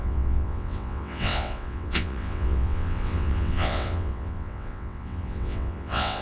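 A man breathing hard from exertion, with three heavy exhalations about two seconds apart. There is a sharp click about one and a half seconds in, over a steady low rumble.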